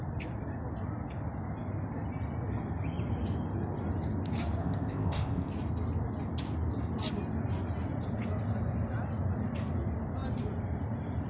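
Steady outdoor city-square ambience: a continuous low background noise with indistinct voices of passers-by and traffic.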